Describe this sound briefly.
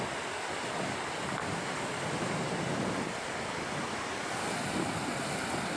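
River water running, with gusts of wind buffeting the microphone in an uneven low rumble.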